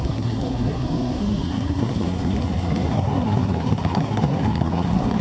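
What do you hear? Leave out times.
Motorcycle engine running steadily under way, heard with wind rush on a helmet-mounted camera, among other motorcycles in a group ride. A higher engine note rises briefly a few times.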